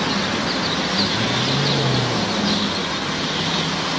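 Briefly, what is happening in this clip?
Road traffic at a motorway toll plaza: car engines and tyres as vehicles pull away from the booths. One vehicle passes close.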